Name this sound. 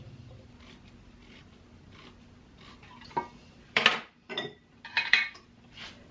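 kitchen dishes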